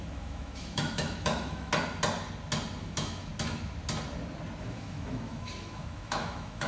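A run of sharp knocks, about three a second for three seconds, then two more near the end.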